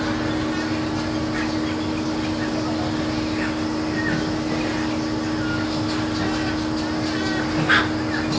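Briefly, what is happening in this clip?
Outdoor ambience at a swamp: a steady low hum over continuous background noise.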